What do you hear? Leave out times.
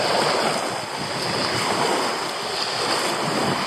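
Small sea waves washing in and out over a pebble beach, a steady wash that swells and eases.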